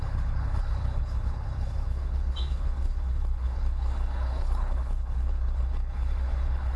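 Low steady engine and road rumble inside a car, as picked up by a dashcam, with a short high beep about two and a half seconds in.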